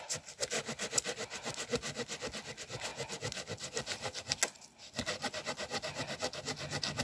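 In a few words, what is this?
hand saw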